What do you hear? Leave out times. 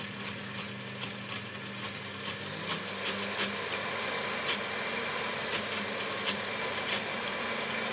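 Stand mixer's glass blender attachment running steadily, pureeing chickpeas into a still-chunky hummus, with many sharp ticks over the motor.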